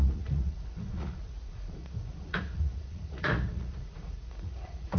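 Footsteps and a door being opened and shut as people walk out, a series of knocks and thuds with the heaviest thud near the end.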